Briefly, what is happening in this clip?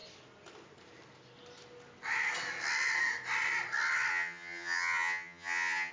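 House crows cawing harshly as they mob a barn owl.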